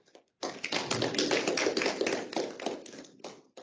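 Audience applauding, a dense patter of many hand claps that starts about half a second in and dies away near the end.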